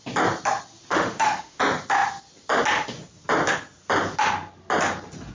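A table tennis rally: a celluloid ball clicking off paddles and the table in a quick, steady rhythm, about three sharp clicks a second, often in close pairs.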